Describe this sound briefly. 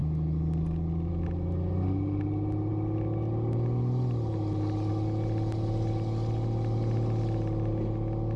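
Engine and road noise inside a moving car's cabin.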